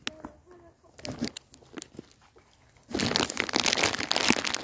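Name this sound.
crisp packet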